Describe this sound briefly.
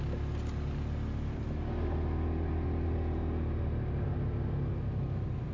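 Polaris Ranger 570 UTV's single-cylinder engine running while driving a dirt trail, its pitch rising and falling with the throttle.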